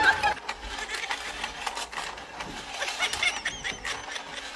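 Battery-powered penguin staircase slide toy running: a small motor whirring with rapid plastic clicking from the moving stair mechanism as the penguins climb and slide down the track.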